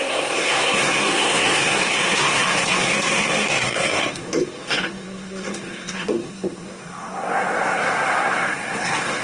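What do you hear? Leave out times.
Model railway locomotive's small electric motor whirring with a steady hum as a train runs on the track.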